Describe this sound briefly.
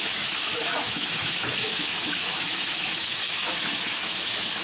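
Oil sizzling steadily in a frying pan around bacon-wrapped rolls, with scattered small pops.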